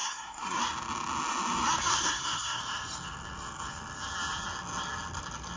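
1/24-scale SCX24 rock crawler's small electric motor and geared drivetrain running faintly as it creeps up onto hard plastic storage boxes, with its soft rubber tires scraping and gripping on the plastic.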